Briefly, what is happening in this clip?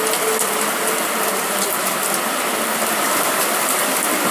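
Heavy rain falling steadily.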